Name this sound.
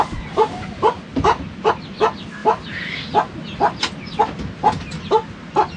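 chicken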